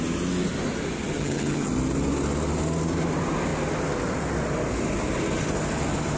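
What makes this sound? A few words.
car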